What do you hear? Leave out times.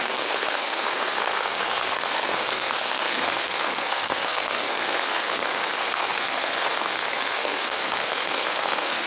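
Steady rain falling, a dense patter of small drops hissing on the surfaces around.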